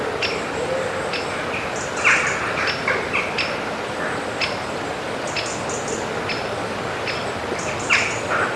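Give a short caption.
Swamp forest ambience: birds chirping in short, repeated high calls over a steady hiss.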